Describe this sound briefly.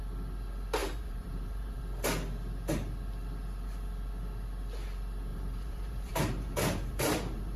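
Sheet-metal radiator support being worked into place on a car's front end: irregular metal knocks and clunks as the panel is shifted and pressed against the body, over a steady low hum.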